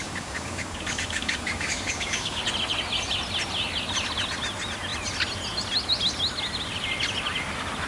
larnichtsberg, swallows, crows and insects
On a mellow windy summer morning near a forest. Swallows crossing a wheat field, some crows on a tree and insect in the meadow.
Larnichtsberg, Schwalben, Krähen und Insekten
An einem milden windigen Sommermorgen in der Nähe eines Waldes. Schwalben überqueren ein Weizenfeld, einige Krähen auf einem Baum und Insekten in der Wiese.
Larnichtsberg, hirondelles, corbeaux et insectes
Un doux et venteux matin d’été aux abords d’une forêt. Des hirondelles passent au dessus d’un champ de blé, des corbeaux sont assis sur un arbre et des insectes volent dans la prairie.